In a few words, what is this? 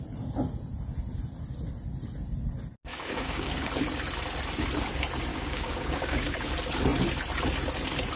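running water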